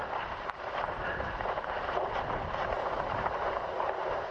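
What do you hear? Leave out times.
Wind buffeting the microphone.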